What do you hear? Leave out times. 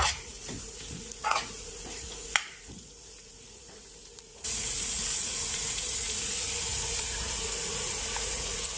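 A metal spoon stirs sliced onions and butter in a frying pan, clicking and scraping against the pan over a faint sizzle.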